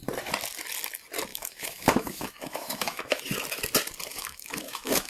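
Cardboard box and its packing being handled and rummaged through: irregular rustling and crinkling with scattered small knocks.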